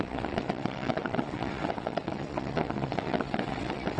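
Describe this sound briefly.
Aerial fireworks bursting.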